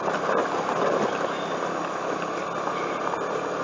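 Suzuki Burgman scooter riding over a gravel road: a steady mix of engine and tyre-on-gravel road noise.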